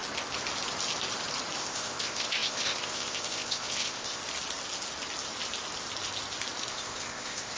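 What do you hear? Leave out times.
Steady rain falling, with single drops hitting sharply on a surface.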